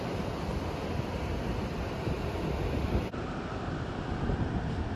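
Wind buffeting the microphone over the wash of surf on a beach, a steady rumbling noise. Its character changes abruptly a little over three seconds in.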